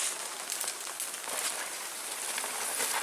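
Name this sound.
mountain bike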